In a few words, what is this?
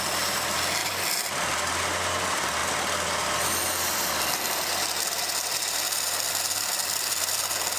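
wood lathe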